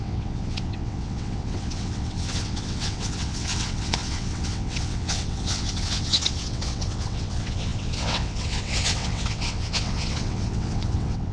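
American bison hooves crunching through dry fallen leaves as the animals walk past, a dense crackling that builds about two and a half seconds in and fades out near the end.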